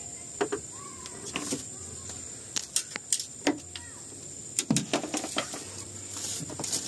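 Scattered clicks and knocks of fishing rod and tackle being handled in a small boat, busiest about four and a half seconds in.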